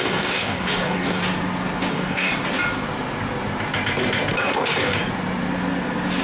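Dishes and cutlery clattering and knocking at a kitchen sink, a string of irregular clinks and knocks over a low steady hum.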